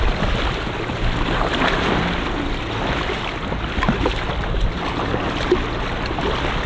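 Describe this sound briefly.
Motor-driven kayak crossing open water: water rushing and slapping against the hull, with wind buffeting the microphone.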